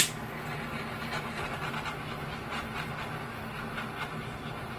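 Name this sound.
hand handling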